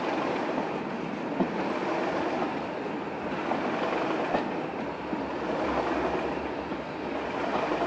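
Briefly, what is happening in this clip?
Diesel-hauled train heard from an open carriage window: the wheels clatter over the rail joints in a regular clickety-clack.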